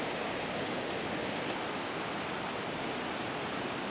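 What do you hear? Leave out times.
Ocean surf, a steady rushing wash.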